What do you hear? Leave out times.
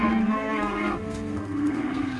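A yard of young cattle mooing, many calls overlapping almost without a break, each call rising and falling in pitch.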